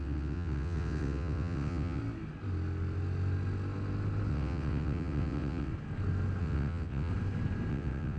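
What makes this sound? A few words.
motorcycle engine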